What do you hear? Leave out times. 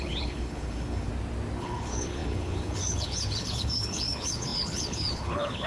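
Sayaca tanager singing: short bursts of thin, squeaky, rapidly repeated high notes, about six phrases spread out with pauses between them.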